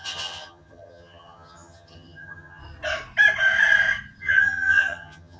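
A rooster crows about three seconds in, one call of roughly two seconds with a short break near its end. It rises over faint clucking from the flock, and a brief harsh squawk sounds at the very start.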